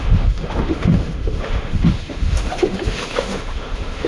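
Irregular soft knocks and small splashes of water, roughly one a second, over a low hiss.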